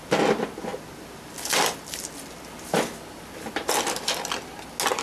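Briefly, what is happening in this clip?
Paintbrushes and painting tools being rummaged through in search of a fan brush: a string of clicks, knocks and light clatter.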